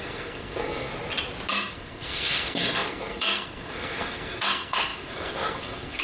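A motorcycle front fork tube being slid up into its triple clamps, with about five sharp metallic clinks and knocks at irregular intervals as metal meets metal.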